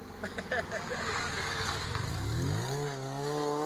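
A rally car's engine passing close by, running low at first, then pulling hard from about halfway through with its pitch climbing steadily as the car accelerates out of the corner.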